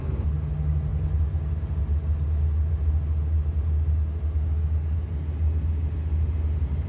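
Hillman Super Minx's four-cylinder engine cruising at highway speed, heard from inside the cabin as a steady low drone mixed with road noise.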